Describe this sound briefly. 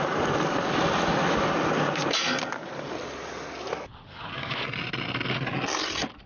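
Skateboard wheels rolling loudly on concrete, with sharp clacks of the board popping ollies and landing.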